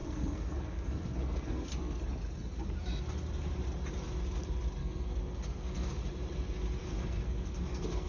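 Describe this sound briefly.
Car driving slowly along a street of interlocking concrete pavers, heard from inside the cabin: a steady low rumble of engine and tyres.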